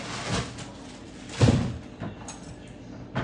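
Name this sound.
potato peeler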